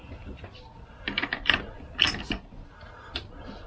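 Scattered metallic clicks and small runs of quick ticks from a wrench working the nut on a Vespa PX crankshaft, tightened to pull the crank into its bearing in the casing.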